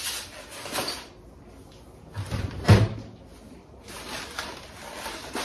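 Light clatter of plastic egg cartons and items being handled at an open refrigerator, with one loud, dull knock about two and a half seconds in and a few small clicks.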